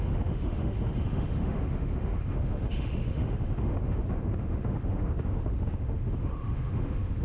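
Motorcycle riding along the road: steady engine and road rumble, with wind buffeting the microphone. A brief high beep, like a horn, sounds about two and a half seconds in.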